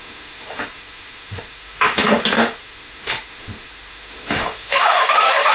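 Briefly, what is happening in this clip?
A metal spoon stirs and scrapes spices frying in oil in an aluminium balti pan, with sizzling.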